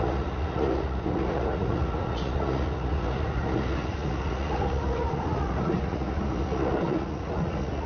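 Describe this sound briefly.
JR East E233 series electric train running at speed, heard from the driver's cab.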